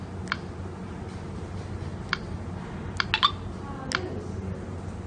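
Plastic stylus tapping on the resistive touchscreen of a Wepoy S92 handheld barcode terminal: about six light clicks, three in quick succession a little past the middle, over a faint steady hum.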